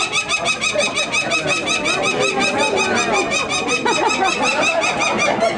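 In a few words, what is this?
falcon chick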